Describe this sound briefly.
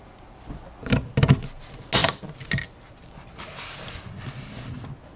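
Small clicks and taps of diecast metal model-car parts being handled and fitted together.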